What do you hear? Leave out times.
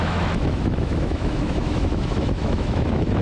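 Wind buffeting the microphone over the steady hum of a boat's engine running under way.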